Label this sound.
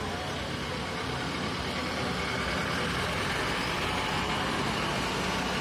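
van engine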